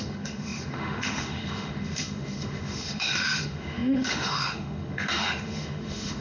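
Metal fork and spoon clinking and scraping against a plate as noodles are gathered up: a string of short, separate clinks, the loudest two a little past halfway.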